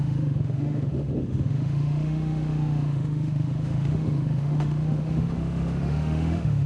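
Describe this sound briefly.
A vehicle engine running at a steady, slightly wavering pitch, with rattling and clatter from travelling over rough stony ground.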